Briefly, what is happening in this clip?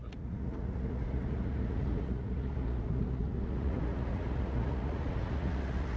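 Wind rushing over an action camera's microphone while riding a bicycle.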